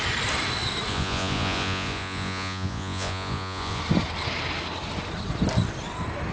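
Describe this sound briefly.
Traxxas Summit electric RC truck's motor and gears whining, the pitch sliding up and down with the throttle, with tyre and running noise from the snow-covered ice.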